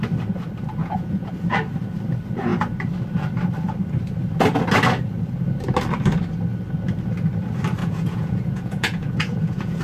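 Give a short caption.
Dishes, containers and utensils being handled and put away at a kitchen dish rack: scattered knocks and clinks, several sharp ones, over a steady low hum.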